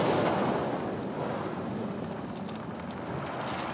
Soundscapes > Nature
Nice - Seaside, Waves Crash, Laughter
Recorded on an iPhone SE.